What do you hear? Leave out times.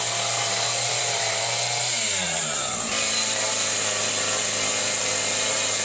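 Two-stroke chainsaw running steadily, its engine pitch rising and falling a couple of times as the throttle changes.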